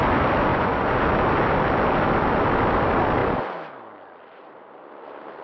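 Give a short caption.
Onboard sound of an RC model airplane's motor and propeller, picked up by the nose-mounted camera.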